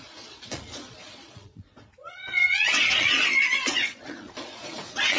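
A cat yowling at its own reflection in a mirror: after a quiet start, a rising, wailing cry about two seconds in turns into a loud, harsh cry lasting about a second and a half, with another harsh cry starting near the end.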